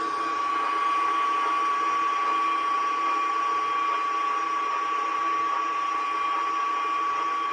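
Märklin gauge 1 locomotive chassis running in place on a roller test stand, its electric motor and gear train giving a steady high whine.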